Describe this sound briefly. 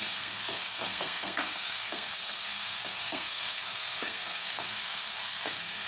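Chopped tomato and onion frying in oil with salt in a pan, a steady sizzle as the tomato softens, while a stirring utensil scrapes and taps against the pan in repeated short clicks.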